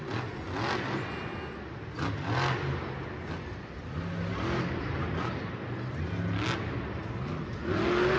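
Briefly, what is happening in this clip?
Monster truck's supercharged V8 engine revving hard in repeated surges, its pitch climbing and dropping again and again as the truck drives over the dirt jumps.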